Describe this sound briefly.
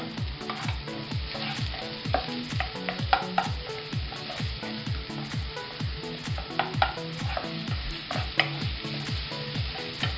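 Minced garlic and onion sizzling in oil in a nonstick pan while a wooden spatula stirs and scrapes them, with scattered sharp taps of the spatula against the pan.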